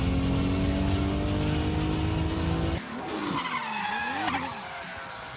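Turbocharged car engine pulling hard under load, heard from inside the cabin, its pitch climbing steadily for about three seconds. It then cuts sharply to a drifting car, the engine revs rising and falling as the tyres squeal.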